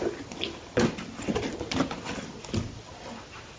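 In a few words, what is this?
slime ball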